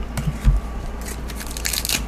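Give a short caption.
2023 Topps Star Wars trading cards being flipped and slid over one another in the hand: a run of small clicks and rustles.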